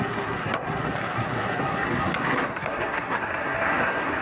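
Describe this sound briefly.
Pedestal grinder winches on a Volvo 65 racing yacht being cranked, a steady mechanical whirr with scattered sharp clicks as the winch drum hauls in the sheet.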